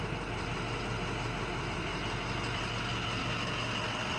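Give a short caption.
International MXT's 6.0-litre VT365 turbo-diesel V8 idling steadily.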